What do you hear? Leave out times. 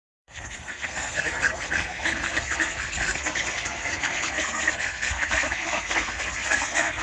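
A large flock of mallards quacking continuously, many calls overlapping into a steady din, as the ducks crowd in begging to be fed.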